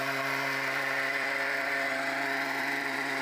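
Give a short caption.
Stihl chainsaw on a chainsaw mill ripping lengthwise through an ash log, held at steady full throttle under load. Its pitch sags briefly a few times during the cut.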